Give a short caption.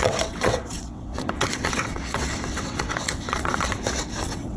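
Clear plastic wrap crinkling and tearing as bath bombs are handled and unwrapped, with scattered sharp clicks and taps.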